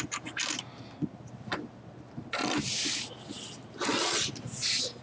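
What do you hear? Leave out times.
Small plastic LEGO pieces clicking and clattering on a wooden tabletop.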